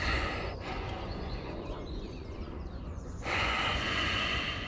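Fishing reel's drag buzzing as a hooked fish takes line: a short burst at the start and a longer, louder run of about a second and a half near the end.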